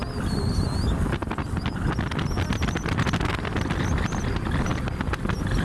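Wind buffeting the microphone, a steady low rumble, with a quick run of clicks and rattles from about one to three and a half seconds in.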